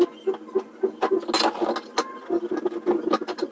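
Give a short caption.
Floor jack hydraulic cylinder and ram handled by hand over a plastic oil drain pan: irregular light clicks, taps and scrapes of metal parts.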